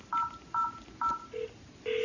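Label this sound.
telephone ringback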